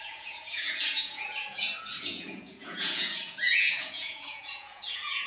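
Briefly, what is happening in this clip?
Cockatiels calling over and over in shrill, high-pitched calls.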